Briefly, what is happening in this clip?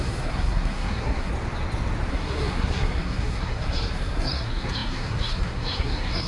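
Outdoor ambience.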